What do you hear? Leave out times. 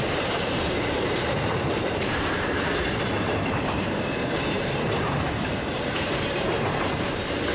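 Double-stack intermodal freight train's loaded well cars rolling steadily past, wheels clacking over the rail joints, with faint high-pitched wheel squeals at times.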